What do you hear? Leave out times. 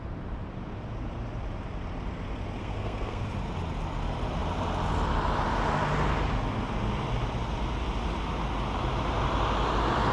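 Car driving on a road: a steady engine and tyre rumble.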